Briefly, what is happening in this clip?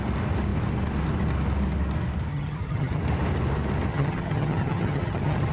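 Many red barrel drums played together by an ensemble, blending into a steady, loud, low rumble with no separate beats standing out.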